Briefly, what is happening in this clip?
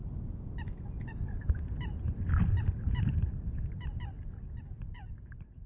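Many short repeated bird calls over a steady low rumble.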